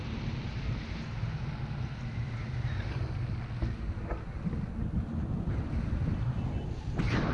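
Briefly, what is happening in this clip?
Airflow rushing over the microphone in flight under a tandem paraglider: a steady low rumbling rush.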